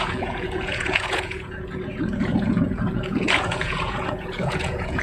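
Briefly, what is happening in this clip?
Water sloshing and splashing around a small outrigger fishing boat. A steady hum runs underneath, with irregular knocks and muffled voices.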